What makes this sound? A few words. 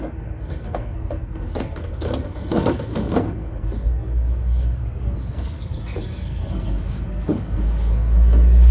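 plastic panels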